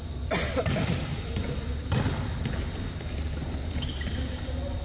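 A volleyball being struck several times in a rally on an indoor court: sharp slaps and thuds a second or more apart, echoing in the large hall, over a low steady hum.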